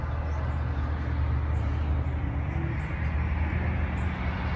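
Outdoor ambience: a steady low rumble with faint, scattered high bird chirps.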